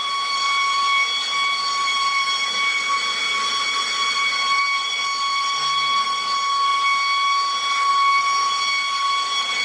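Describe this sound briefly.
Gas torch flame hissing steadily while heating a bare patch of car body panel for tinning, with a steady high whistle over the hiss.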